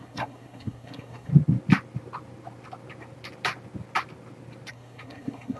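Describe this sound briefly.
Kittens playing on a carpeted floor.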